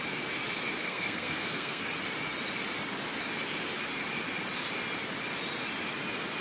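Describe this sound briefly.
Evening insect chorus in grass and trees.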